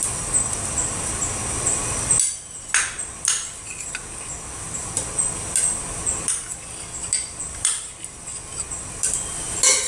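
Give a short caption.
A metal spoon clinking and tapping against a small glass bowl as soft ghee is scraped out into a stainless steel pot, with about a dozen irregular sharp clinks.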